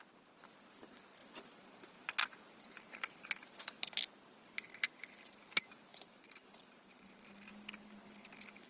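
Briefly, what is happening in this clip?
Small metal hardware (a bolt, nut and washers) clinking and scraping against a terracotta pot and wooden parts as they are fitted by hand through the pot's hole.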